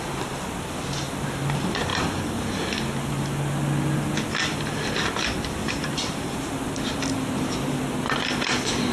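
Scattered sharp plastic clicks and knocks from a Kobalt 24-volt battery pack being handled and fitted to a tool, the loudest a cluster of clicks near the end.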